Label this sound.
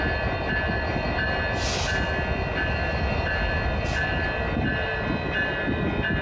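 train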